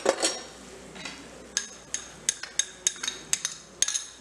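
Metal kitchen utensils clinking: a few knocks at the start, then about a dozen quick, sharp metallic taps with a bright ring, starting about two seconds in.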